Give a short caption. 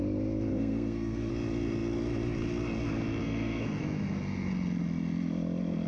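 2012 Kawasaki KX250F's single-cylinder four-stroke engine heard from on board under hard riding.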